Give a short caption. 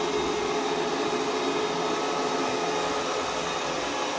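Ecovacs Deebot 901 robot vacuum cleaner running steadily while it cleans, a continuous whir of its suction fan and brushes with a faint whine, working normally.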